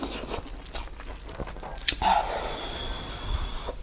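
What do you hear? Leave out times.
Close-miked eating of glass noodles and dumplings: steady wet chewing and lip-smacking clicks, broken several times by loud noisy slurps as mouthfuls of noodles are drawn in.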